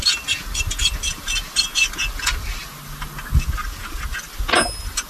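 Small metallic ticks and clicks from a two-stroke motorcycle carburetor being handled as its air screw is backed out by hand, with a sharper click about four and a half seconds in, over a low background rumble.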